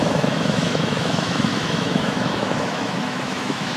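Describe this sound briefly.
Helicopter approaching overhead.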